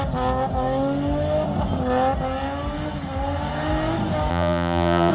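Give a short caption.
Car engine held at high revs while the car spins donuts, tyres screeching.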